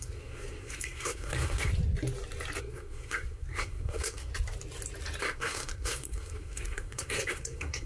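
Glossy slime stretched, folded and squeezed by hand: a run of sticky clicks and small wet pops, with one louder pop and thump about one and a half seconds in.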